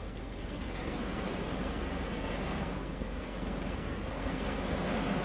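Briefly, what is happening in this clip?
Steady rain falling on a car's roof and glass, heard from inside the cabin.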